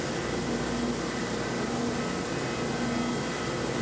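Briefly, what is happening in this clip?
A bandsaw cutting a curved shape from a veneered plywood panel.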